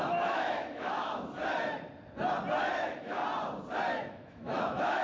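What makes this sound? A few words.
crowd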